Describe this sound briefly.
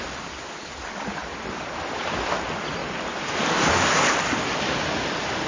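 Small waves washing up on a sandy beach in surges.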